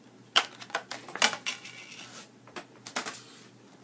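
Handling noise from Blu-ray cases and discs: a series of irregular sharp clicks and knocks, the strongest about half a second and one and a half seconds in, with a few more around three seconds.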